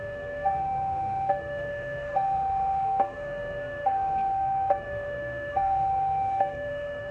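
Railway level-crossing warning alarm sounding a steady two-tone hi-lo signal, each tone held just under a second, warning that a train is approaching.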